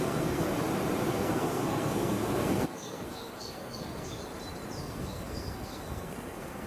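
Small camping gas stove on a screw-on cartridge burning under a moka pot, a steady loud rushing noise. It cuts off suddenly about two and a half seconds in. A small bird then sings a run of short high chirps over quieter woodland background.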